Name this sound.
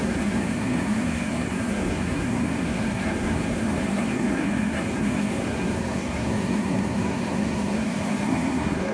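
boat engine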